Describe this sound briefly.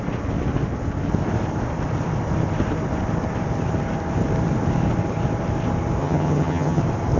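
Wind rushing over the microphone of a Honda CBR600RR sportbike riding at motorway speed in rain, a loud steady noise.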